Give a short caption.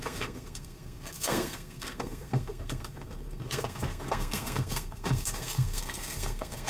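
Plastic shrink wrap crinkling and cardboard being handled as a sealed trading-card hobby box is unwrapped and opened, with its foil-wrapped packs set down on a table mat. Irregular crackles and rustles with scattered sharp knocks.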